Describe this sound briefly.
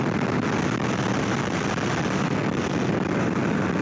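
Kawasaki Ninja 650's parallel-twin engine running while the bike is ridden. Its note shifts up and down several times with throttle and gear changes, under a loud, steady rush of wind and road noise.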